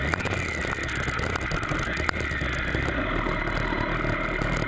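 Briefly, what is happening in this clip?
Kawasaki ZX10R's inline-four sportbike engine idling steadily up close.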